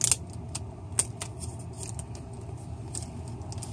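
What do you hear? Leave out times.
Irregular small clicks, crinkles and rattles of fingers working at the taped display-cable connector on the back of a laptop LCD panel, coming in scattered clusters.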